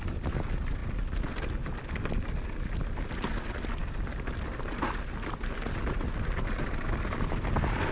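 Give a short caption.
Mountain bike riding down a bike-park trail at speed: wind rushing over the camera microphone, with tyre and trail noise and the bike rattling and knocking over bumps.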